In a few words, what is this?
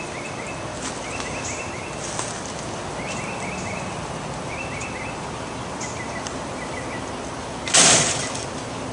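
outdoor ambience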